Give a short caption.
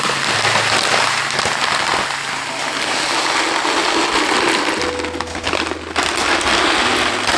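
Small dry grains pouring from a plastic bag into a glass jar: a steady rushing hiss with the bag crinkling.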